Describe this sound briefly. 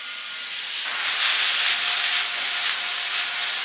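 Chicken and vegetables sizzling in butter and oil in a frying pan on a gas burner.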